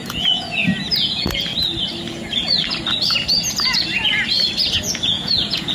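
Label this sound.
parakeet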